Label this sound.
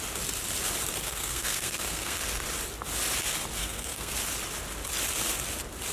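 dry bracken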